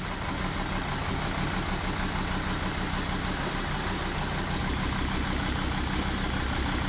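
Jeep Grand Cherokee WJ's 2.7 CRD five-cylinder common-rail diesel idling steadily just after starting. It is running with heavy blow-by, which the owner says pressurises the sump too much for the additive to go in through the oil filler.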